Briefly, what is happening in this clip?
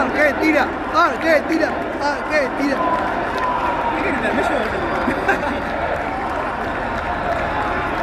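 Large open-air festival crowd cheering and shouting between songs at a metal concert, many voices overlapping.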